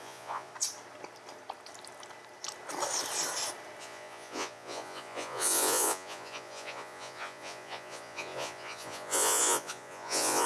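People slurping spicy stew noodles and chewing, with four loud slurps of about a second each and small clicks between them.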